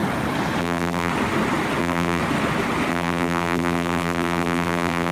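Small mountain creek running over rocks and through riffles: a steady rush of flowing water.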